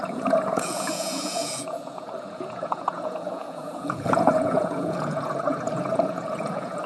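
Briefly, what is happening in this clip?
Scuba regulator breathing heard underwater, muffled: the hiss of an inhalation and the bubbling rumble of exhaled air, a few slow breaths.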